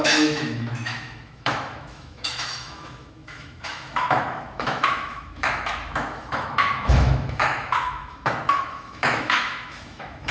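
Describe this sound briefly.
Table tennis rallies: the ball clicking back and forth off the table and the paddles in quick runs of hits, with short pauses between points.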